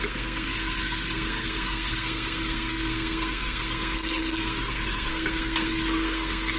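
Ground beef with bacon bits frying in a pot on an electric stovetop, a soft steady sizzle, while hot bacon grease is poured in from a grease keeper.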